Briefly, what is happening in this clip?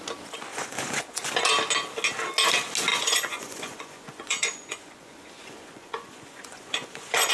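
Metal rigging hardware for a pulley-and-cable log haul (pulley block, shackle and cable) clinking and rattling as it is handled and fastened to a tree trunk. The sound comes in about half a dozen short jangling bursts, with quiet pauses between them.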